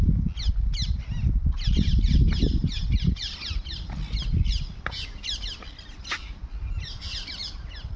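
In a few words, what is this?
bird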